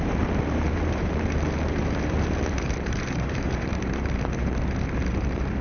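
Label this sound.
model aircraft engine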